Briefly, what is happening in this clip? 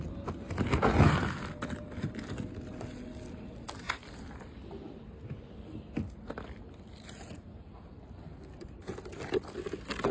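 Thick ice on a car's windshield and wiper cowl being cracked and pulled off by hand. Chunks snap, crackle and clink against the glass and wiper.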